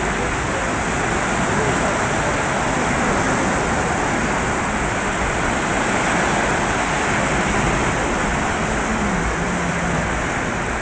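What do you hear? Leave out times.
Sea surf washing onto the beach in a steady rush.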